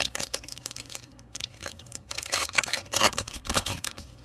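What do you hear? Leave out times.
A plastic trading-card pack wrapper being torn open and crinkled by hand, with cards slid out of it.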